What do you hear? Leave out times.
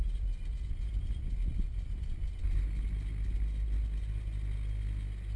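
Honda Civic's engine running, heard from inside the closed cabin as a steady low rumble.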